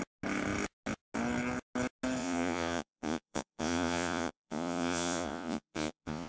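Motor of a radio-controlled P-51 Mustang scale model running as the model touches down and rolls out on grass. Its pitch rises and falls with the throttle, and the sound cuts out in many short gaps.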